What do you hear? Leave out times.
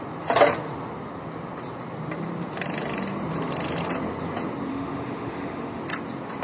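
Java sparrow bathing in a plastic clip-on cage bath.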